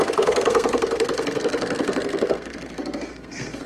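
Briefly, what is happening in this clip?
Coiled-spring door stopper being flicked again and again.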